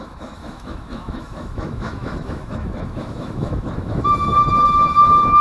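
Hunslet Austerity 0-6-0 saddle tank steam locomotive working up a gradient, its exhaust a low rumble. About three and a half seconds in, its whistle sounds a long single steady note.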